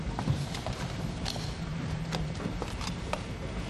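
Scattered light clicks and knocks at irregular intervals, desk and microphone handling noise in a large hall, over a faint low hum that comes and goes.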